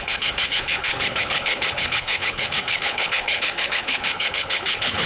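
Necrophonic ghost-box app sweeping: a steady train of short hissy chirps of static, about eight a second. A soft low bump comes about four and a half seconds in.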